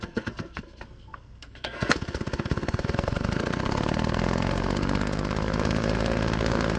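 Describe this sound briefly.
A small engine sputtering with irregular pops.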